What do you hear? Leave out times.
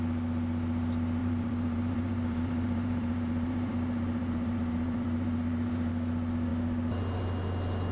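Steady machinery hum with several constant tones over a noisy rush, typical of railway equipment running.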